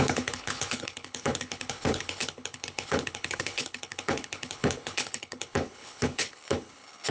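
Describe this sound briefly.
Ballpoint pens drummed on a wooden tabletop, playing fast, rhythmic pen-tapping beats of sharp clicks and knocks.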